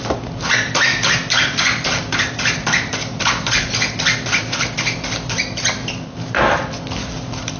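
A deck of oracle cards being shuffled by hand, with quick, even card flicks several times a second. Near the end there is a single louder snap as the deck is knocked together.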